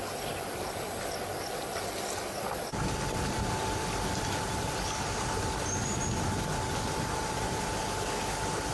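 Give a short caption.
Steady outdoor background noise.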